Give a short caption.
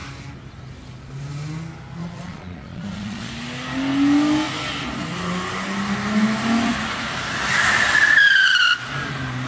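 Audi quattro coupé engine revving hard through the gears, its pitch climbing and dropping back again and again as the car accelerates, shifts and brakes around a tight course.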